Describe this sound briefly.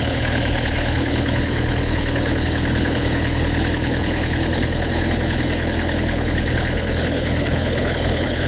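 Mini excavator's diesel engine idling steadily, heard up close with the engine cover open.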